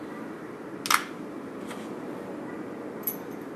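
Small lens parts being handled on a tabletop: a sharp click about a second in, the loudest sound, and a smaller click near the end, over a faint steady room hum.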